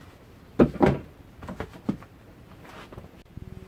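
Containers being set down and shuffled on a pantry shelf: a few light knocks and clicks. A faint low steady hum starts near the end.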